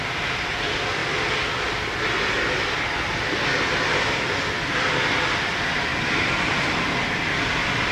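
A steam locomotive venting steam in a steady hiss, a little louder from about two seconds in.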